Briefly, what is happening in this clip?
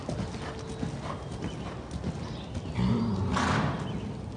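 Horse's hoofbeats on the soft dirt footing of a riding arena, a run of dull repeated thuds.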